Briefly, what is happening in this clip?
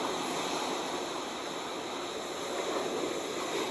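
Ocean surf washing onto a sandy beach.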